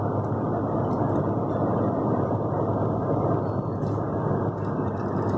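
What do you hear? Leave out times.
Jeep Cherokee driving on a paved road, heard from inside the cab: a steady, dull rush of engine, tyre and wind noise.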